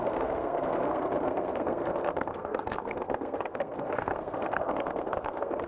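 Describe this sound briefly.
Skateboard wheels rolling over concrete paving in a continuous rumble, with a few faint clacks of the board.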